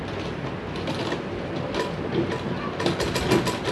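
Black domestic sewing machine stitching a seam in cloth: irregular mechanical clicking of the needle mechanism, with a quick run of clicks near the end.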